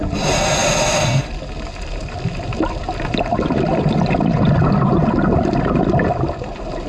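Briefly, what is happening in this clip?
Scuba regulator breathing heard underwater.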